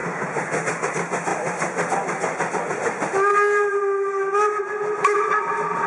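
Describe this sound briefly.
Steam locomotive hissing steam with a fast rhythmic puffing.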